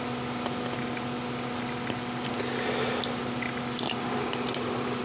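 Flush-cut snips nipping small bits of 3D-printed plastic off a print: a few sharp snaps, most of them in a cluster about four seconds in, over a steady hum.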